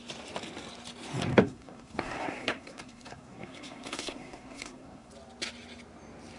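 Hands handling paper leaflets and cardboard box packaging: scattered rustles and light taps, the loudest about one and a half seconds in.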